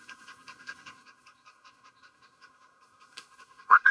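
Dog panting in quick, even puffs that thin out after about a second. At the very end a whistle starts, sliding up in pitch and then wavering high, calling a dog.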